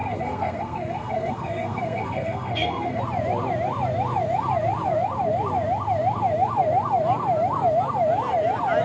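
An emergency-vehicle siren warbling rapidly up and down, about three sweeps a second, growing a little louder in the second half, over the low murmur of a crowd.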